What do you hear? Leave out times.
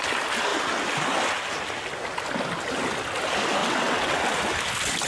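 Small waves washing onto a sand and gravel shore.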